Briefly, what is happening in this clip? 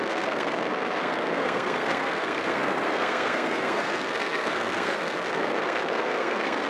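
Steady rushing noise of wind and the moving boat, even and unbroken throughout.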